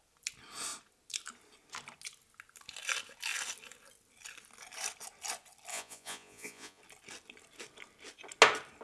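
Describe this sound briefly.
Close-miked chewing of crispy breaded fried shrimp: irregular crisp crunches.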